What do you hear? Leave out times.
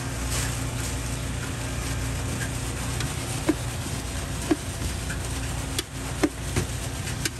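Steady low mechanical hum.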